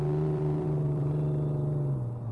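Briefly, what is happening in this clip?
Ford Explorer Sport Trac's 4.0 L V6, modified with full bolt-ons, heard from inside the cab as a loud steady drone under throttle.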